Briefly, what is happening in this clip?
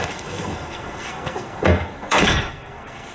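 A door being handled: a few light clicks.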